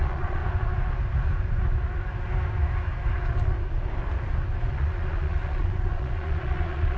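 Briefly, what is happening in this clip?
Wind rumbling on the microphone of a camera on a moving bicycle, with a steady hum over it and no breaks.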